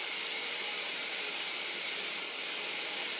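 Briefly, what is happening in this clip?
Vertical band saw (HB 800H) running steadily while wooden boards are ripped through it by a powered roller feeder: a continuous, even sawing noise with a constant machine hum.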